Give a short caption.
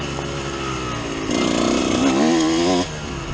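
2005 Kawasaki KX125 two-stroke single-cylinder engine being ridden, revving up and backing off again and again.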